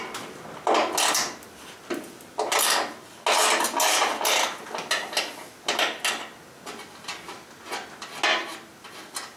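Hand tools clanking and clicking on metal while bolts are worked loose on the auger housing of a Honda HSS1332 snowblower: a run of irregular sharp knocks, one or two a second, each ringing briefly.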